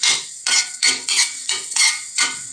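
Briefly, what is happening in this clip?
Metal spoon scraping and clinking against a stainless steel pan, stirring a thick tomato sauce as it is sautéed.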